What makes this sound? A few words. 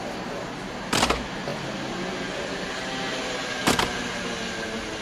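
knocks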